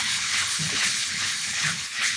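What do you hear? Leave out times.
Steady hiss of a thin film of canola oil sizzling in a hot seasoned wok as a paper towel wipes it over the surface.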